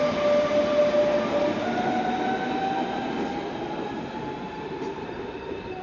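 DB Class 425 electric multiple unit pulling away: its traction equipment whines in a steady tone that starts to rise in pitch about one and a half seconds in as the train gathers speed, over the running noise of the wheels. The sound fades steadily as the train moves off.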